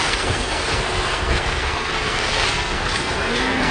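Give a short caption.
Outrigger boat under way: wind rushing over the microphone and water splashing along the outrigger float.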